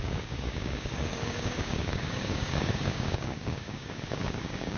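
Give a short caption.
Wind rushing over a mirror-mounted camera on a moving motorcycle, with the Triumph Tiger 955i's three-cylinder engine running underneath.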